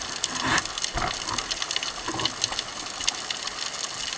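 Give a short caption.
Underwater ambience heard from a submerged camera: a steady, faint, fine crackle of many small clicks with a wash of moving water.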